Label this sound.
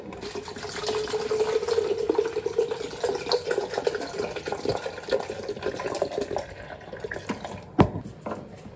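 liquid pouring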